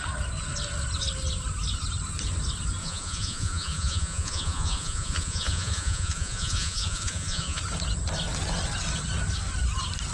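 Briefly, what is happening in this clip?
Wind rumbling on the microphone.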